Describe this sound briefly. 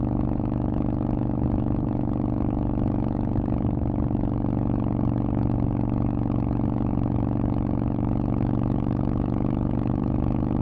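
Harley-Davidson Forty-Eight's V-twin running through a Vance & Hines exhaust at a steady engine speed under way.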